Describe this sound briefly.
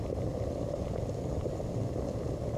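Water boiling in a stainless steel saucepan, bubbling steadily with a dense patter of small pops.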